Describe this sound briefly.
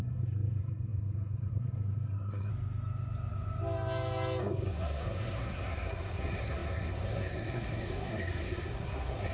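Diesel locomotives of a fast double-stack intermodal freight train rumble as they approach.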